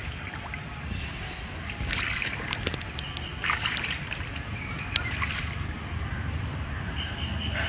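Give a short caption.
Open-air field ambience: a steady low rumble.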